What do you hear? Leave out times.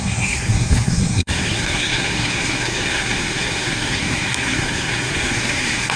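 Birds chirping over the low, steady running of a truck engine.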